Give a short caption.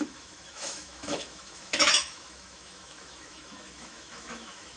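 Kitchen handling sounds.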